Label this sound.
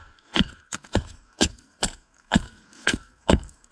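ax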